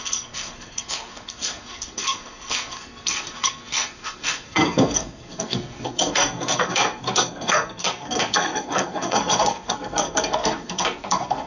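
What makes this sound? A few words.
hand saw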